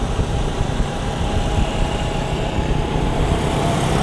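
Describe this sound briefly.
Motorbike engines running in heavy road traffic, heard from a moving motorbike, with a dense, steady rumble.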